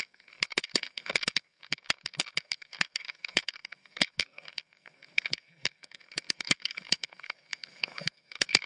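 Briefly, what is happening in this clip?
Mountain bike rattling over a rocky dirt trail: a dense, irregular run of sharp clicks and knocks from the bike's parts and tyres striking rock, with patches of gravelly tyre crunch.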